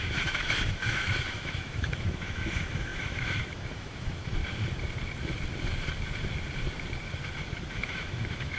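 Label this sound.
snow scraping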